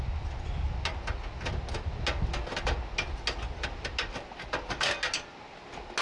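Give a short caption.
Metal clicks and clacks of a portable butane camp stove being set up: the gas canister fitted and locked into its slot and a frying pan set on the burner.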